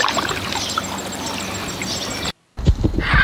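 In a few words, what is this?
water splashing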